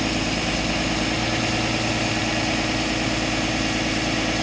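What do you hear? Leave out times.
Bucket truck's engine idling steadily, running to power the aerial boom's hydraulics.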